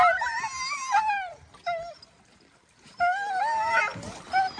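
Several Canadian Inuit Dogs howling and whining together, their voices overlapping and wavering in pitch. They break off about two seconds in and start up again about a second later.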